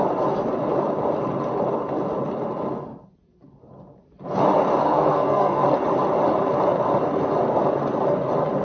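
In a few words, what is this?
turntable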